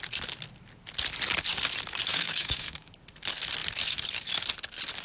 Sound effects > Objects / House appliances
atslēgas / keys
closeup, household, item, recording